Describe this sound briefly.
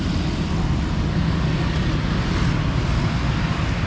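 Road traffic passing steadily on a city street.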